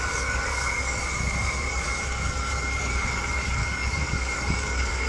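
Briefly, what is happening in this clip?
Motor-driven wood lathe running steadily, a low hum under a steady whine.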